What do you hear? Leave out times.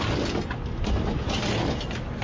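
Scrap metal being pulled from a truck bed and thrown onto a pile: irregular clanks, crashes and clatters, some sharp and loud, over a steady low rumble.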